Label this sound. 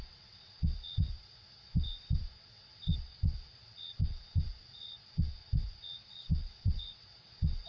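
heartbeat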